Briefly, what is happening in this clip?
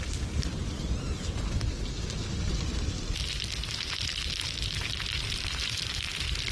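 Wood fire crackling and popping in a small folding metal twig stove.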